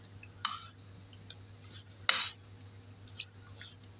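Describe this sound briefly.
A metal spoon clicking and scraping against the sides of a bowl while stirring thick, wet marinated chicken: a string of separate sharp clicks.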